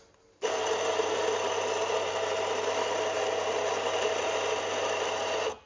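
Anfim SP2 commercial espresso grinder's motor running and grinding coffee beans into a dosing cup for about five seconds, starting a little way in and cutting off cleanly. It is a test grind at a coarser setting of 8 on a new grinder whose burrs are being seasoned.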